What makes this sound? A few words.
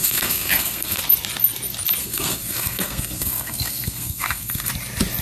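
horse hooves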